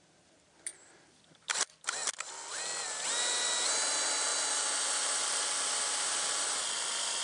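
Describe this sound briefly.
Cordless drill running against a galvanized steel EMT conduit pole in two long runs.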